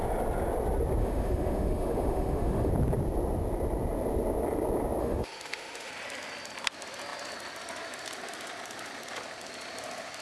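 Longboard wheels rolling fast over pavement while dogs tow the board: a loud, steady rumble. About five seconds in it cuts off abruptly to a much quieter hiss with a few sharp clicks.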